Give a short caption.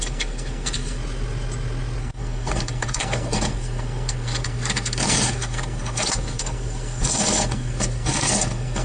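Minced garlic and an anchovy fillet in olive oil starting to sizzle in a frying pan as it heats: scattered crackles and pops.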